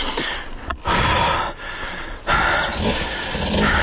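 Heavy, hard breathing of a winded person, a string of loud breaths roughly a second apart, with one sharp click about a second in.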